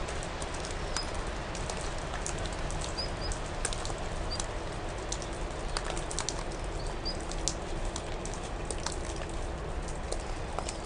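Steady hiss with many scattered light ticks and patter, a faint low hum, and a few faint high chirps.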